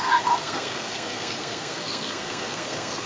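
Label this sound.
bird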